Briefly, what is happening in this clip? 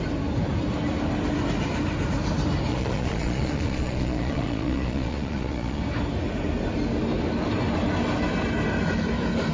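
Norfolk Southern mixed freight train passing close by: a steady rumble of steel wheels on rail with clickety-clack over the joints.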